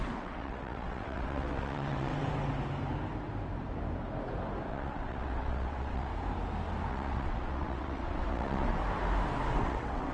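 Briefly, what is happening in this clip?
Road traffic.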